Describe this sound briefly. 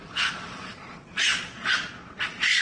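Raccoon calling: a run of about six short, rasping, hiss-like cries over a faint steady hiss.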